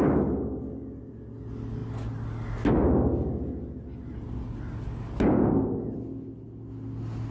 Sound effects > Objects / House appliances
METLImpt-Samsung Galaxy Smartphone, CU Giant Tub Nicholas Judy TDC
Giant metal tub impacts. Recorded at The Home Depot.
giant, metal, Phone-recording, tub